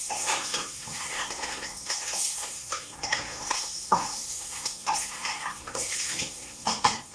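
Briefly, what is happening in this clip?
Mussels and shrimp sizzling in a stainless steel wok, with a steady hiss, while a wooden spoon stirs them.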